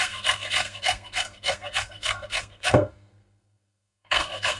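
A carrot being grated on a metal box grater: even rasping strokes at about four a second, with one louder short sliding sound near the middle. The strokes break off for about a second, then carry on.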